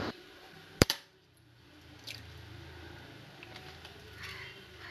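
A hen's egg being cracked open over a glass bowl: one sharp double crack about a second in, then a few faint taps and clicks.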